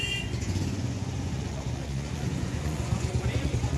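Street traffic noise: a steady low engine rumble from motor vehicles, with voices mixed in and a brief high tone near the start.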